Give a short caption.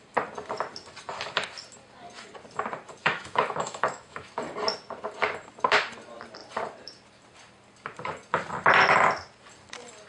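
Wooden pieces of a Nina Ottosson Dog Fighter puzzle knocking and clattering as a Norwich terrier puppy paws and noses at the pegs and sliders. The knocks come irregularly.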